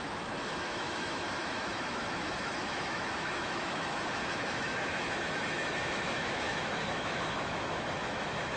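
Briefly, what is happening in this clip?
Freight train rolling past at speed, the wheels of its cars running steadily and loudly on the rails.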